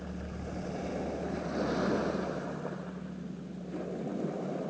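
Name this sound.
sea waves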